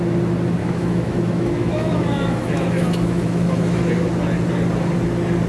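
Steady low hum of a stationary TEMU2000 Puyuma tilting electric train standing at the platform, with faint voices in the background.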